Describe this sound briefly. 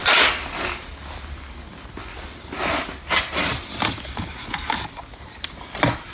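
Cardboard eyelash boxes being handled: scattered rustles and scrapes of paperboard, with a few sharp clicks, over a faint steady low hum.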